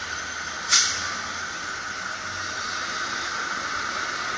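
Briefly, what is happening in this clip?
Vehicle traffic noise.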